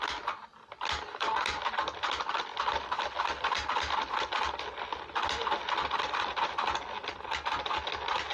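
Plastic toy spin art machine spinning fast: a loud, dense rattle of rapid plastic clicks with a faint steady hum under it. It breaks off briefly about half a second in, starts again, and cuts off sharply at the end.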